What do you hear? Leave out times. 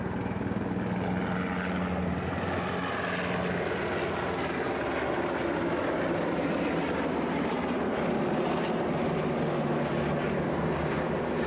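Low-flying military helicopter passing over.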